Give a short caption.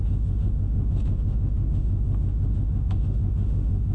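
A 1996 Buick Roadmaster's 5.7-litre LT1 V8 running at a steady idle, heard inside the cabin as a loud low rumble.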